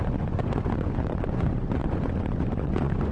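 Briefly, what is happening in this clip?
Harley-Davidson V-twin motorcycle engine running steadily at cruising speed, with wind noise over the microphone.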